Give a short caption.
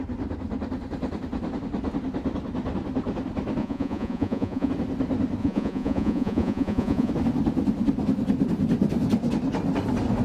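Model railway wagons rolling along the track, a steady close-up rumble with clickety-clack over the rail joints, heard from a camera riding on one of the wagons.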